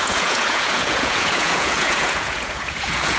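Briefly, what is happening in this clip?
Small waves breaking and washing in over a stony beach.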